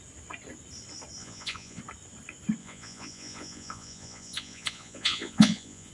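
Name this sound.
eating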